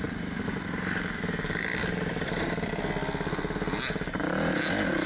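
Dirt bike engine running at steady low throttle, its firing pulses even. A sharp knock comes about four seconds in, after which the engine picks up and runs louder.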